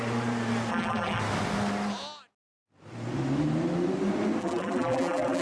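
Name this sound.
car engine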